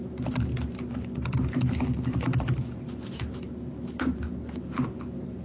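Typing on a computer keyboard: a quick run of keystrokes for about three seconds, then a few separate clicks further apart.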